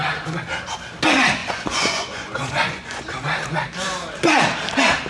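A man breathing hard and grunting with effort during a high-intensity cardio drill: loud voiced exhales come about once a second, the strongest near the start of the second and fifth seconds.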